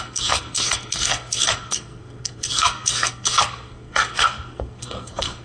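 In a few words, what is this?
vegetable peeler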